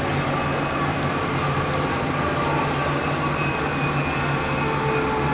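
Dubai Metro train running along elevated track, heard from inside the car: a steady rumble of wheels on rail with a strong low hum and faint whining tones above it.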